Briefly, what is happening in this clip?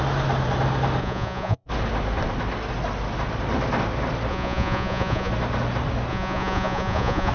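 Steady drone of a moving vehicle's engine and road noise.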